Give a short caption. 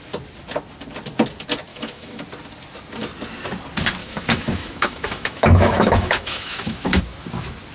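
Irregular knocks, clunks and handling noises of gear and wood being moved about in a small wooden room, over a low rumble.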